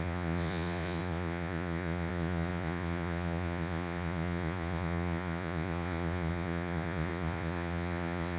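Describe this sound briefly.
Steady drone of spray-booth ventilation fans.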